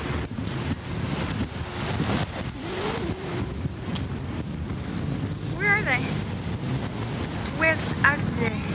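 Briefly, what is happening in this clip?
Steady low rumble of wind buffeting a camcorder microphone, mixed with ocean surf.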